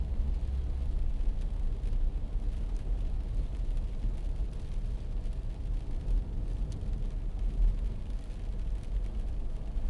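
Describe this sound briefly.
Steady low rumble of a car cabin while driving on a wet highway: engine and tyre noise on rain-soaked pavement.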